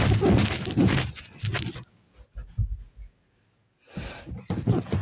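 A boy's rough, growling lion-roar imitation for about two seconds, followed by a few small knocks and rustling.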